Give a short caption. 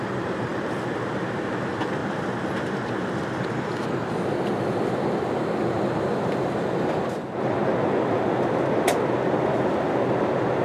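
Steady cabin noise of an Airbus A380 in flight, an even rushing roar of airflow and engines.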